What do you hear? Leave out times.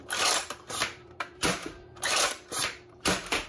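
Homemade 3D-printed pump-action foam-dart blaster with a heavy K25 spring, primed and fired over and over: sharp clacks and pops of the pump and shots.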